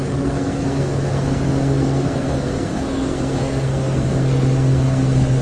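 Steady low mechanical drone: a constant-pitch hum with one higher overtone, unchanging throughout, over a light background hiss.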